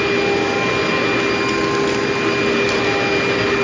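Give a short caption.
Upright vacuum cleaner running steadily with a humming tone while picking up small dry debris.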